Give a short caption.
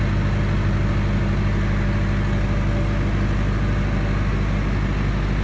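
Diesel engine of a 10 kW silent (enclosed) generator set running at a steady speed under load from a load bank, a continuous even drone.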